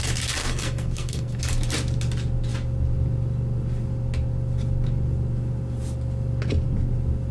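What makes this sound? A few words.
card pack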